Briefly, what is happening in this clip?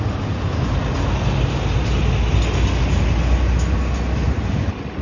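City street traffic: a steady low rumble of vehicles.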